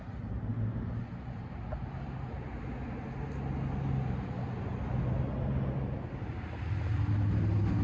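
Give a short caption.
Road traffic on a busy six-lane highway: a steady rumble of passing cars.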